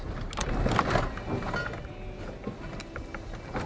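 Road noise inside a vehicle's cabin as it drives over a rough, bumpy snow-covered dirt track: a steady low rumble broken by repeated knocks and rattles as the vehicle jolts.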